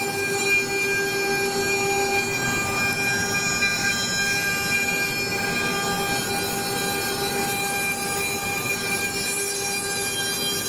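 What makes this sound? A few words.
CNC router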